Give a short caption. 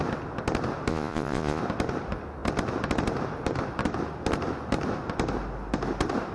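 Aerial fireworks display of large shells: a dense, continuous barrage of launch thumps and shell bursts in rapid succession.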